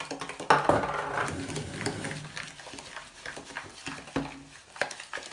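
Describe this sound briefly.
Metal spoon beating egg yolks and sugar in a plastic bowl.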